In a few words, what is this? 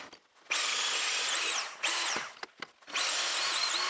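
angle grinder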